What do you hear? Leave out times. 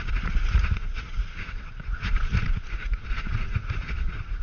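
Mountain bike descending a rough trail, heard from an on-board camera: wind buffeting the microphone, with thumps and rattles as the bike jolts over bumps.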